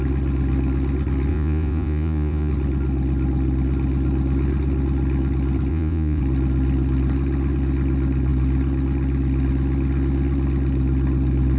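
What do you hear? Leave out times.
Cold start of a 2017 Camaro SS 1LE's 6.2-litre LT1 V8 through a Stainless Works cat-back exhaust in Sport Mode.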